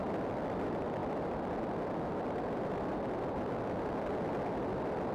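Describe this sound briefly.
Steady, loud rushing noise heard from a camera riding on a SkyCruise 2400 electric RC plane in flight: airflow over the airframe mixed with its drive noise, with no clear pitch and no change in level.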